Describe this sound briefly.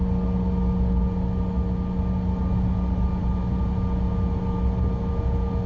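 Cabin noise of a Bombardier CRJ-700 taxiing on the ground: its rear-mounted turbofan engines run at low power with a steady hum and several steady whining tones over a constant rumble.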